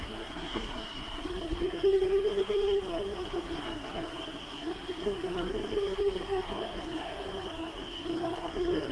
Noite em Noagozelo, junto ao rio. Mapa Sonoro do rio Douro. Night soundscape ant Nagozelo do Douro. Douro River Sound Map
18 August 2010